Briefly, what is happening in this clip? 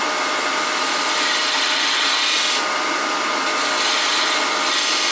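Wood lathe motor whining as it speeds up.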